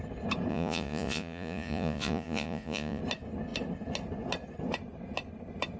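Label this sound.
hammer on anvil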